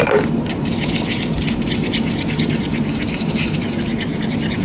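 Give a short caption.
A thin stick stirring thinned paint in a small metal paint dish, scraping and ticking lightly against the metal.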